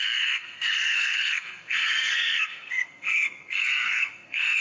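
Recorded monkey calls: a series of high, screeching cries, three longer ones of about half a second each, then several shorter, quicker ones.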